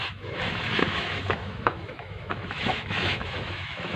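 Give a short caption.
Textured paint roller worked back and forth over a half-dried cement texture coat on a speaker box.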